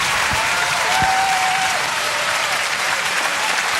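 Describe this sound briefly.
Large theatre audience applauding steadily, with a few scattered cheering voices from the crowd.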